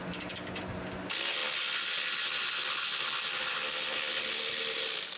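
Power ratchet spinning out a radiator lower-bracket bolt: a few light clicks, then about four seconds of steady whirring that stops suddenly.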